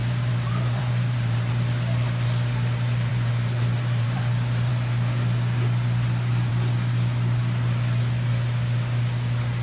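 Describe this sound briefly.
Steady low machinery hum with a faint hiss over it, unchanging throughout.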